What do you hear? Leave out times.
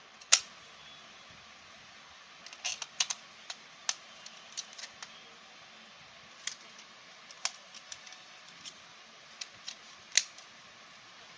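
Irregular plastic clicks and taps from two AA batteries being pushed into the spring contacts of a toy RC car's plastic remote and its battery cover being handled and shut, with a few sharper snaps among them.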